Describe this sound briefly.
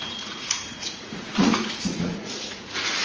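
Close-mic eating sounds: a man chewing and biting into seaweed-wrapped brown rice and chicken breast, with small wet mouth noises.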